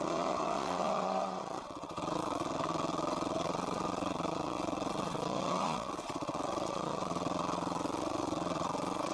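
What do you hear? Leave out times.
Yamaha WR250F dirt bike's single-cylinder four-stroke engine running under load on rough ground, its revs rising and falling constantly as the throttle is worked.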